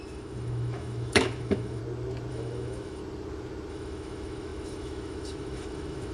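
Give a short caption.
Sharp metallic clanks and knocks of tools and parts handled in a car's engine bay.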